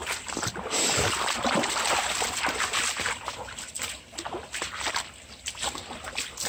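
Feet splashing and sloshing through a shallow, stony brook: a run of short wading steps, with a louder, longer splash about half a second in.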